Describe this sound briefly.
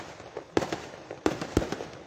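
Aerial fireworks going off.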